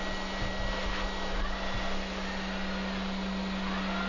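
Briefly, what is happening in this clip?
Lefant F1 robot vacuum cleaner running on carpet.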